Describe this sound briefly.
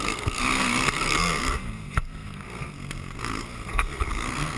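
Dirt bike engine revving up and down again and again as it is ridden along a trail.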